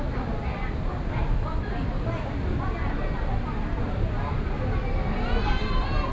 湯圍溝溫泉公園, Jiaosi Township - Hot Springs Park
walking in the Hot Springs Park
Zoom H6 XY mic+ Rode NT4
Yilan County, Taiwan, 17 July 2014